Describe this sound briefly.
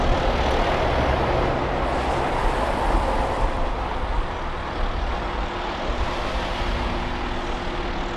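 Diesel engines of a Volvo ECR235E excavator and a Volvo A30G articulated dump truck running steadily while the excavator digs and loads dirt and rocks, the engine note swelling and easing with the work.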